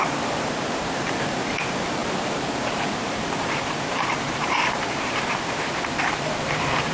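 Folded paper petals handled at a stapler: a sharp click at the start, then scattered light clicks and paper rustles, over a steady hiss.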